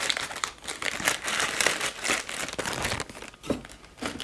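Thin clear plastic bag crinkling as it is handled and opened, a dense run of irregular crackles.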